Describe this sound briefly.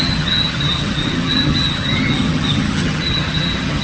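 Steady wind and surf rumble.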